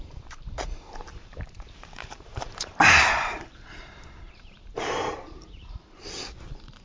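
A tired rider's heavy, noisy breaths: three puffs of exhaled air, the first and loudest about two and a half seconds in, with scattered small clicks and footsteps around them.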